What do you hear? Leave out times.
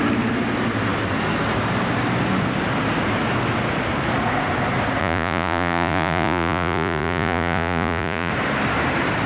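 Tour bus engine running while driving through city traffic, with a steady road and traffic hum.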